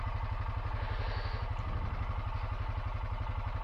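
Honda Foreman 520 ATV's single-cylinder engine running steadily, heard faintly as an even, low throb.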